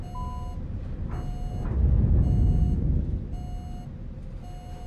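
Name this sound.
cockpit alarm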